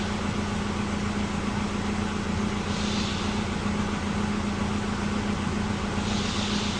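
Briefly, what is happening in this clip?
Steady mechanical hum with a low drone.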